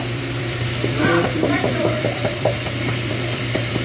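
Shrimp simmering in a butter and pineapple-juice sauce in a frying pan, a steady sizzle over a low hum. Between about one and three seconds in comes a run of quick light taps and clicks as a garnish is shaken over the pan.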